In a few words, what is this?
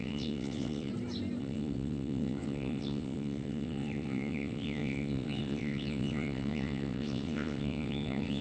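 cooking pot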